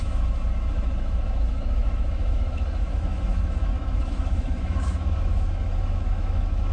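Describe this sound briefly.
Semi truck's diesel engine running steadily, a constant low drone with an even, unchanging tone.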